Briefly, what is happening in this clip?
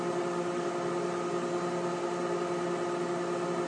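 A steady hum made of several fixed tones that does not change.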